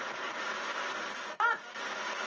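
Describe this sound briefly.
P-SB7 spirit box in reverse sweep, played through stereo speakers: a steady hiss of radio static as it scans stations.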